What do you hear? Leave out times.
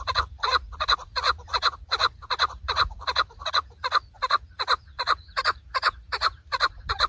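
Chukar partridge calling.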